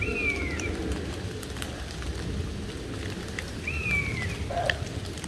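Two drawn-out calls from a forest animal, each rising slightly and then falling, about three and a half seconds apart, over a low steady rumble. The walker takes the caller for a deer shouting in alarm.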